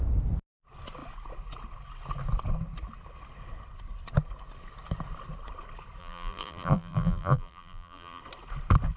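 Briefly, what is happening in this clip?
Sea water sloshing and gurgling, with scattered sharp clicks and a few louder knocks.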